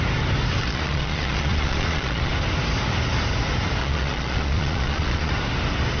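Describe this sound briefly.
Steady outdoor ambient noise: a low rumble with a fainter hiss over it, without distinct events.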